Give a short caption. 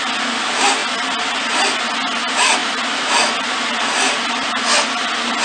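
A wood file rasping in repeated strokes across a twisted wooden spindle held in a lathe, smoothing the bulge of the twist.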